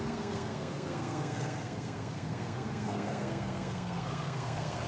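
A pack of streetcar racing saloons running their engines at race speed, a steady loud drone of several engines together whose pitches rise and fall as the cars pass.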